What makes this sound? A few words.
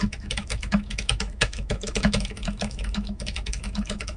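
mechanical keyboard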